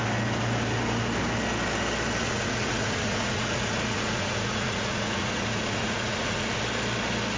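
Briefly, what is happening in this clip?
John Deere 4045 four-cylinder turbo-diesel of a 58 kW generator set running steadily at constant governed speed, with the enclosure doors open. It gives an even, unchanging drone.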